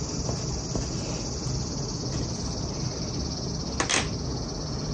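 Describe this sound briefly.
Wooden colored pencils clicking against one another and the desk as they are set down and picked up.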